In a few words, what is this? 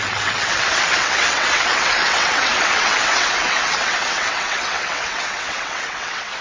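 applause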